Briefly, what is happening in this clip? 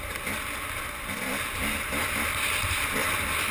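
Wind rumbling on the microphone over the rush of water from a boat moving on the sea.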